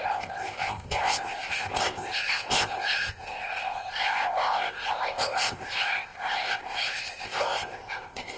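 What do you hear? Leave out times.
Metal spoon stirring a milky mixture in a stainless steel saucepan, scraping and clinking against the bottom and sides in quick strokes.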